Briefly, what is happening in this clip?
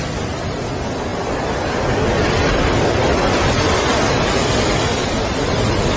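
Surf breaking and washing over a rocky shore: a steady rushing noise that eases off.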